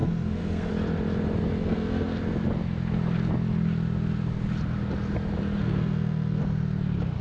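Motorcycle engine running at a steady pitch while riding at road speed, heard from on the bike. About seven seconds in, the engine note drops away as the throttle is closed.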